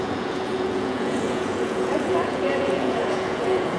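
Ice arena ambience: a steady hum under an even wash of noise, with indistinct distant voices in the stands.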